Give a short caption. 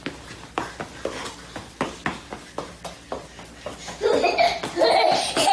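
Scattered light clicks and taps.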